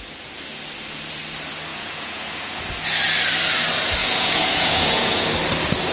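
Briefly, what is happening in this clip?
Regional passenger train approaching along the platform, its running noise growing steadily louder.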